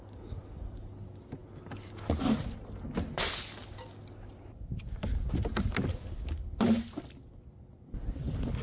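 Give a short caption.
Objects being dropped and smashed on a hard surface.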